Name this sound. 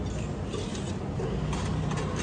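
traffic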